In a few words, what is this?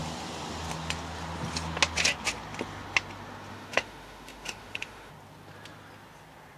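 hammer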